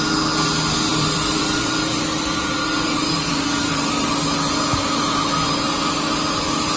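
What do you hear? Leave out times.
Large-format Modix Big-120X 3D printer running a print: its stepper motors whine as the print head moves.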